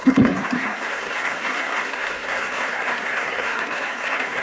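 An audience applauding: dense, steady clapping after a talk ends, with a brief low sound about half a second in.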